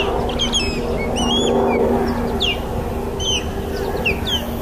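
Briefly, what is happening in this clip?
Osprey calling.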